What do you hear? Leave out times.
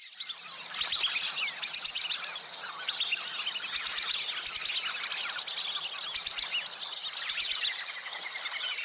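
A flock of whistling ducks calling: dense, high twittering whistles that continue throughout.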